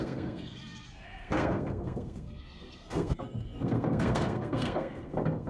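Livestock giving two wavering bleating calls, the first about half a second in and the second near three seconds, among sharp metallic clanks of a stock trailer's gate and latch being worked.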